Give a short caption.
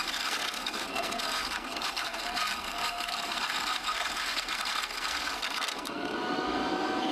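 Electrolux Trivac stick vacuum's motor running with a whine that wavers slightly in pitch, mixed with crunching and scraping as a spade strikes it and heaps dirt onto it.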